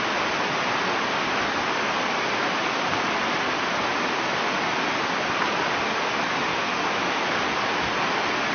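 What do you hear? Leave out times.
A steady, even rushing hiss with no distinct knocks or clashes.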